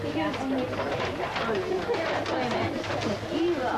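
Indistinct chatter of several people in a room, with short rustles like wrapping paper and a soft cooing sound.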